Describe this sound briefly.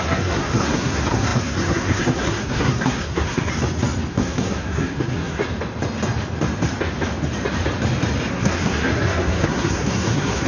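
Freight train wagons rolling past, their wheels clattering steadily over the rails.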